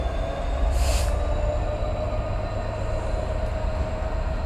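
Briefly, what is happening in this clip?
A Class 66 diesel locomotive approaching slowly, its two-stroke EMD V12 engine giving a steady low rumble with a whine that slowly falls in pitch.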